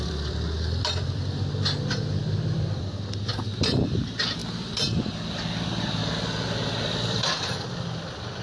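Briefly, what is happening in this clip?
John Deere tractor diesel engine running hard while pulling a sugarcane trolley over a rough, muddy track.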